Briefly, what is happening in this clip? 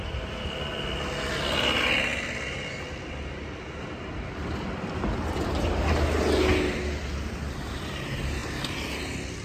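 Road traffic: a steady rumble with four vehicles passing one after another, each swelling and fading.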